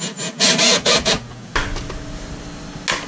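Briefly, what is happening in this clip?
Cordless drill working screws at a metal wall-mount plate: a run of short rough grinding, rasping sounds.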